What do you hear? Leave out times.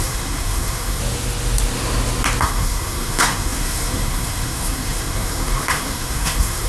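Clicks from the touchpad of an Acer Aspire V5-123 laptop as it is navigated.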